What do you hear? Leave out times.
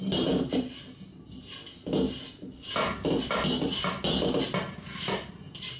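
Stainless steel stand-mixer bowl knocking and scraping as bread dough is worked out of it by hand.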